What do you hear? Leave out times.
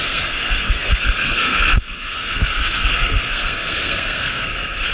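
Wind rushing over an action camera's microphone during a fast ski run, with the skis running over packed snow and low gusts buffeting the microphone now and then.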